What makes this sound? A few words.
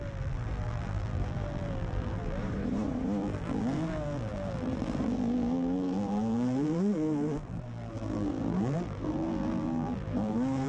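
dirt bike engine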